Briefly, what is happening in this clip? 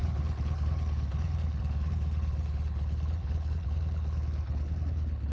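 SMC Quadzilla CBT-250 quad's 250 cc engine idling steadily, with a dense, even low pulsing and a light mechanical clatter.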